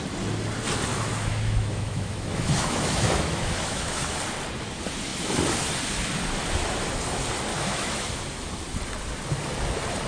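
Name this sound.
ocean waves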